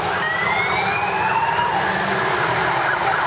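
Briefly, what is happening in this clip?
Emergency vehicle siren wailing, its pitch slowly rising and falling, over the noise of passing road traffic.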